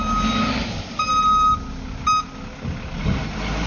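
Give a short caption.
Svetruck 1260-30 heavy diesel forklift manoeuvring.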